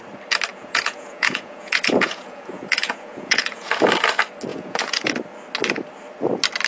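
AA NiMH batteries being pushed one after another into the spring-contact bays of a 16-bay plastic battery charger: an irregular run of sharp clicks and clacks, stopping abruptly near the end.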